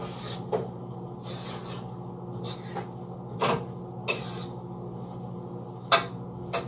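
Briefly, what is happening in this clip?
Wooden spoon stirring in a pot on the stove, with scattered light knocks against the pot over a steady low hum.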